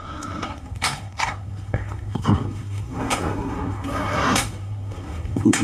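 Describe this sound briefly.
Irregular metal clinks and knocks from a Kepspeed springer front fork and the clamp on it, as the clamp holding the fork's springs compressed is slowly eased off.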